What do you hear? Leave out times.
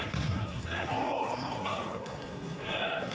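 Basketball bouncing on a hardwood gym floor, a string of sharp thuds, with players' short shouted calls echoing in the large hall.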